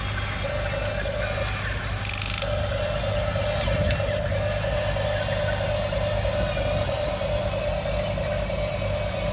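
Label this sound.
RC excavator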